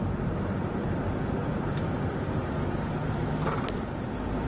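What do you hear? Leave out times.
A car driving at low speed: a steady engine and road hum.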